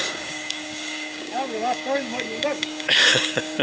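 Steady drone of a radio-controlled biplane's electric motor and propeller flying high overhead, heard faintly. Faint voices come in the middle, and a short loud burst comes about three seconds in.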